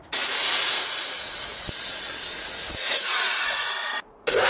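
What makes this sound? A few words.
miter saw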